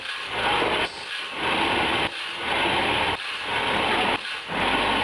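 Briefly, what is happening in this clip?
Automatic bandsaw blade sharpener's abrasive grinding wheel grinding the blade's teeth one at a time.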